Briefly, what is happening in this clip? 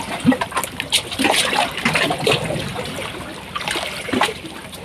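Small waves on a calm sea lapping and splashing close by.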